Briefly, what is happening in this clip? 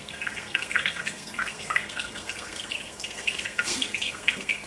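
Aquarium air bubbles rising and bursting at the water surface: a continuous patter of small plinks and drips, with a low steady hum underneath.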